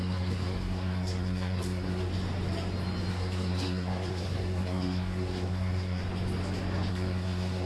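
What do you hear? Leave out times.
A newborn baby gives a few faint, short cries as the BCG vaccine is slowly injected into her skin. The cries sit over a steady low hum.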